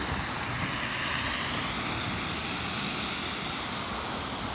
Soundscapes > Urban
cars driving past in rain